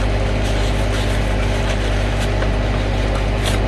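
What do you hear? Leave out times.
A few faint light clicks and taps of small parts being handled, over a steady low electrical hum.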